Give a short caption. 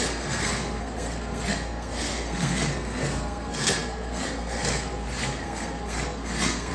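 A 1/32 scale Ginetta slot car lapping a Scalextric plastic track: its small electric motor whirring and its pickup braids and tyres rasping along the slot, pulsing rapidly as it runs through the curves.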